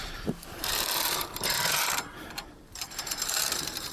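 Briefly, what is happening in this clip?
Metal clinking and clicking of via ferrata lanyard carabiners against the steel safety cable and iron holds.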